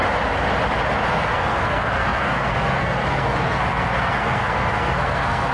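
Steady engine and tyre noise from a Subaru XV crossover driving across grass and a paved track, with a low hum under an even rushing sound and no distinct events.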